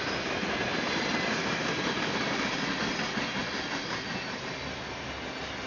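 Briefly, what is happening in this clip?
Cars of a long BNSF freight train rolling past, steel wheels clicking rhythmically over the rail joints with a continuous rumble.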